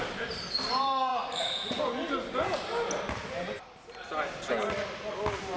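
Several players' voices talking and calling out over each other in an echoing gym, with a few sharp thuds of a basketball bouncing on the hardwood floor.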